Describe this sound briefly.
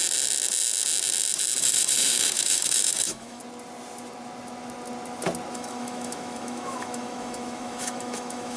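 A 110-volt Lincoln MIG welder laying tack welds, two bursts of steady arc crackle and sizzle.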